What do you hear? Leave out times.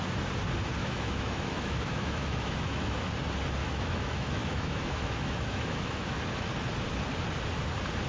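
Steady, even rushing of flowing river water, unchanging throughout.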